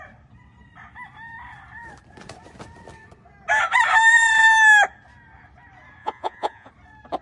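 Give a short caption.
Roosters crowing one after another: several separate crows.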